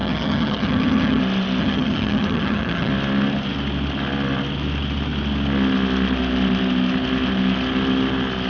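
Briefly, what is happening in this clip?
1971 Evinrude Sportwin 9.5 hp two-cylinder two-stroke outboard running in a tank of water.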